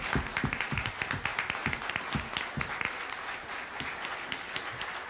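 An audience clapping in applause, with a few heavy claps close by in the first couple of seconds, loudest at the start and slowly dying down.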